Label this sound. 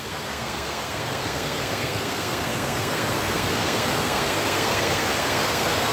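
waterfall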